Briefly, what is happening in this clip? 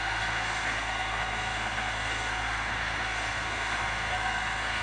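A boat's engine running steadily under an even, constant hiss.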